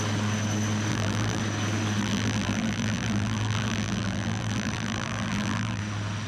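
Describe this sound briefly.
HAL Dhruv twin-engine army helicopter setting down and running on the ground: a loud, steady rotor drone under a high turbine whine.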